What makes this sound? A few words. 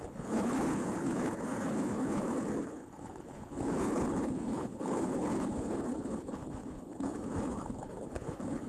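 snowboard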